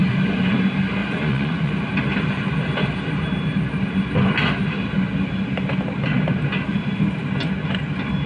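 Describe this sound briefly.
Kobelco hydraulic excavators' diesel engines running steadily as they dig.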